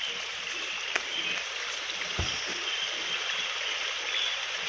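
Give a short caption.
Steady forest ambience.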